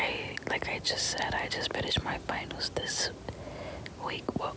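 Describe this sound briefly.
Close-miked whispering in two stretches, with short sharp clicks scattered between the phrases.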